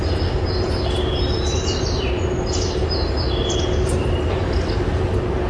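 Rapid, birdlike chirping: many short high notes at several different pitches, thinning out near the end. Under it runs a steady low hum with a low rumble.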